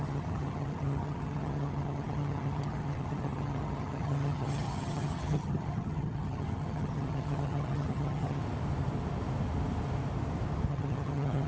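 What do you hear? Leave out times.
The anchor-handling crane barge's engine and crane machinery run steadily, a constant low hum with a held whine.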